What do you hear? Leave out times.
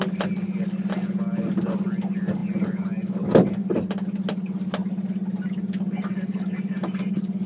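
Boat's outboard motor running with a steady low hum.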